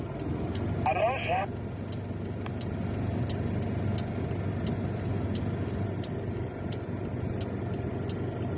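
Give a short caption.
Steady low engine and road noise of a car creeping along at low speed, heard from inside the cabin.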